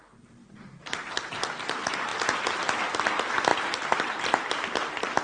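Audience applauding. It starts about a second in, goes on as a steady patter of many hands clapping, and begins to fade near the end.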